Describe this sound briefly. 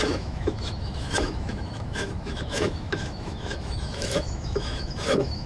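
Drawknife pulled in short scraping strokes along a length of branch clamped in a wooden shave horse, shaving off wood.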